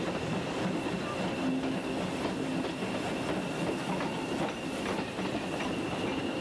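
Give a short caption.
Steam-hauled passenger trains running side by side on adjacent tracks: a steady rail rumble and rattle with a high-pitched whine held at one pitch.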